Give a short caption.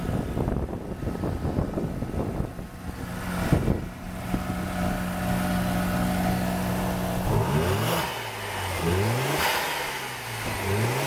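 Mazda RX-7 FD3S twin-turbo two-rotor rotary engine idling steadily.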